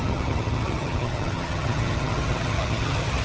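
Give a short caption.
Diesel engine of a loaded cargo truck running close by as the truck rolls slowly past, a steady, loud rumble with a broad noise over it, setting in abruptly a moment in.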